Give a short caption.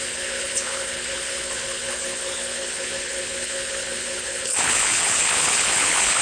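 Motor-driven abrasive grinding wheel running with a steady hum while a steel tari blade is pressed against its edge to grind it to shape.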